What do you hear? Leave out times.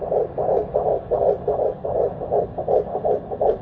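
Fetal heartbeat through a handheld Doppler's speaker: a fast, even whooshing pulse at about 160 to 170 beats a minute.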